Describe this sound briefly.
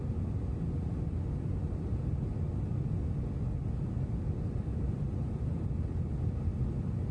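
Jet airliner engine and airflow noise heard inside the cabin beside the engine in flight: a steady, deep roar with a faint steady hum.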